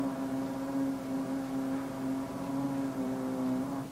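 A steady low hum with several pitched overtones, like a running machine or appliance, that cuts off suddenly at the end.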